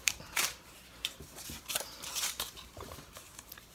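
Paper craft supplies rustling and crinkling as they are handled, with scattered soft clicks and taps.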